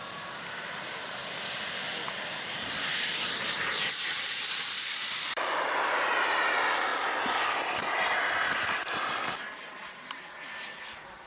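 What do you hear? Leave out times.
Radio-controlled jet model's engine building to full power on its takeoff run, loud with a high-pitched hiss as it passes.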